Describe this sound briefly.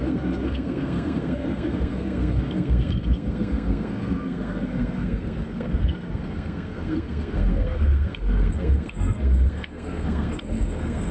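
Truck driving slowly over a rutted, muddy dirt road: a steady low engine rumble that swells and dips, with scattered knocks and rattles as the truck jolts over the ruts.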